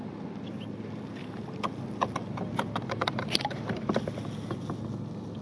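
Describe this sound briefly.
A steady low rush.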